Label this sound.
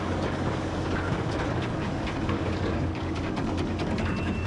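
reversing alarm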